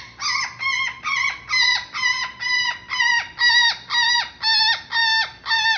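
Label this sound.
woodpecker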